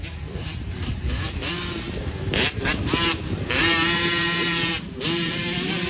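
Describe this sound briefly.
Engines of small youth motocross dirt bikes revving hard around a dirt track, several at once. Their pitch climbs and drops again and again through the gears.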